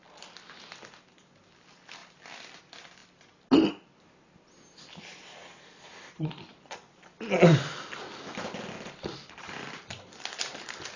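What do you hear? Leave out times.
Close-miked eating sounds: a cheese-filled mozzarella burger being handled, torn and bitten, with crinkling and small wet crackles of chewing.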